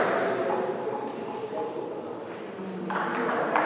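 Table tennis ball clicking off rubber-faced bats and the table in an echoing hall, with short ticks through the middle and the rally's sharper hits from about three seconds in.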